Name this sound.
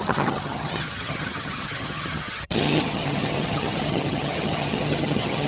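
wind and surf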